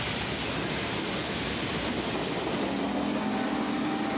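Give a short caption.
Passenger train rolling past at close range: a steady rumble and clatter of coach wheels on the rails.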